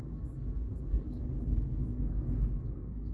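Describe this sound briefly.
Steady low rumble of a car's engine and tyres on the road, heard from inside the cabin while driving through town.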